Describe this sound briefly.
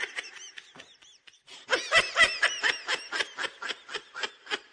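High-pitched laughter in two rolling bursts of quick ha-ha pulses.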